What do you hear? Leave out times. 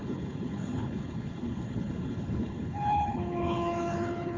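Indian Railways electric locomotive and long freight train of open-top wagons rolling past close by, with a steady rumble and clatter of wheels on the rails.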